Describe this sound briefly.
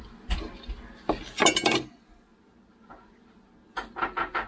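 A chef's knife cuts through a lemon on a plastic cutting board, with several sharp knocks of the blade on the board. After a short lull comes a quick run of small clinks and taps as garlic pieces are put into a glass jar.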